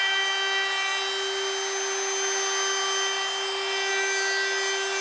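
DeWalt brushless compact router with a roundover bit running at a steady high speed, an even whine, as it rounds over the edge of a pine board.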